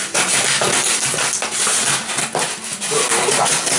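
Scissors cutting through packing tape on a cardboard box: an irregular run of sharp clicks, crackles and scrapes as the blades work along the tape.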